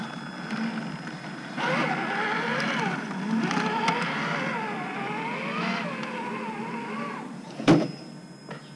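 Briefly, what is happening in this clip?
Traxxas TRX-4 RC crawlers running on 3S, their electric motors and geared drivetrains whining, with the pitch rising and falling with the throttle.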